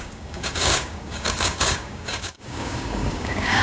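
Irregular scraping and clicking of kitchen utensils at work in cooking. The sound cuts out completely for a moment about two and a half seconds in.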